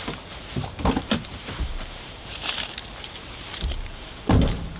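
Footsteps and a few light knocks as things are handled, then a heavy thump about four seconds in as the INEOS Grenadier's side door is shut. Puffer-jacket fabric rustles close by just after.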